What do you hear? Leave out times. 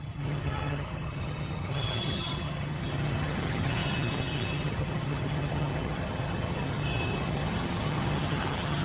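City street traffic: a steady hum of passing motorbikes, cars and auto-rickshaws, with short vehicle-horn beeps sounding several times.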